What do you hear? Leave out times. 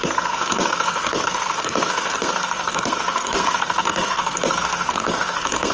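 Small model single-cylinder hit-and-miss engine with a flying-ball governor running at low speed.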